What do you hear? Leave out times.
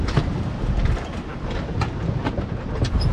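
Wind rumbling on the microphone on the deck of a sailing yacht under sail, with scattered short clicks and knocks.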